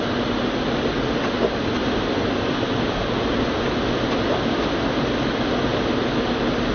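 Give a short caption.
Steady driving noise heard inside a car's cabin: tyres hissing on a wet road under the engine's low rumble.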